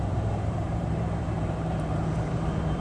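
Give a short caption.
Distant Class 37 diesel locomotive running under its English Electric V12 engine as it approaches.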